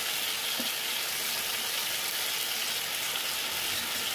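Chicken Manchurian (fried chicken pieces, capsicum and onion in a soy-chilli sauce thinned with a little water) sizzling in a nonstick wok as a steady hiss, with one brief low sound near the end.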